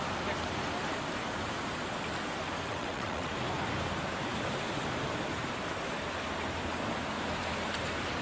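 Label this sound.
ambient noise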